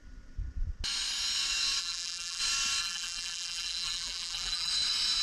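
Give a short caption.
Metabo cordless drill spinning an abrasive disc against a power cable's metal sheath, a steady high hiss of scuffing.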